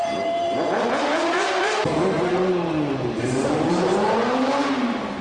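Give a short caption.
Sportbike engine revving hard in repeated sweeps, pitch climbing, dropping and climbing again, as the bike is ridden up on one wheel in a stunt.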